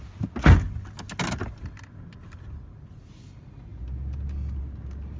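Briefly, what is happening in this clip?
Knocks and a jangle of keys as someone settles into a vehicle's cab.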